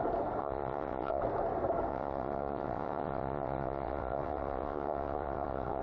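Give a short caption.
Steady rushing and gurgling of water around a small boat, with occasional short sharp clicks.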